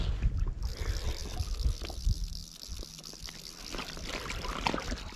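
Water trickling and lapping close by, over a steady low rumble.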